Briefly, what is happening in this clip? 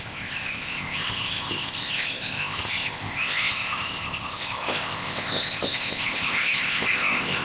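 Electric motors and gears of two radio-controlled rock crawlers, an Axial Wraith and an Axial SCX10, whining as they drive through mud, the high pitch wavering up and down.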